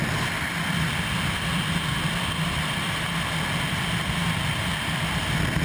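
High-performance powerboat under way at speed: a steady low engine drone under a loud, even rush of wind and water.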